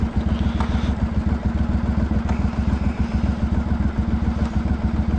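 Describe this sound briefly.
Motorcycle engine idling loudly with a fast, uneven low pulse from its exhaust.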